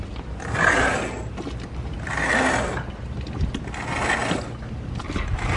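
Mainsail halyard being hauled hand over hand, the rope rasping through its blocks in four long pulls about a second and a half apart.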